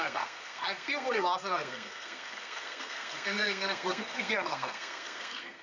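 A voice talking over a steady sizzling hiss from chicken and tapioca masala cooking in a pot. The hiss drops away shortly before the end.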